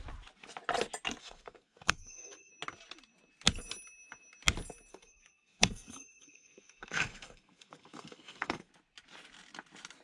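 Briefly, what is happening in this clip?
Metal scrap parts being handled, knocked and clinked together while an item is taken apart.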